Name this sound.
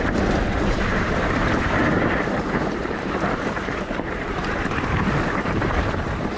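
bicycle ride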